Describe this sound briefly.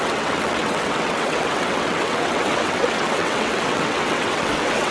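River rapids: shallow water rushing and splashing around and between large boulders, a steady, unbroken rush.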